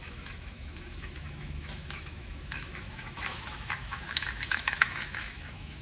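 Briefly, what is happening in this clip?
Aerosol spray paint can hissing faintly in short sprays close to the painting surface.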